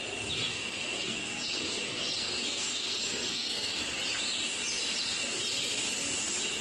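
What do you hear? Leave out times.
Freshly calved Holstein cow mooing.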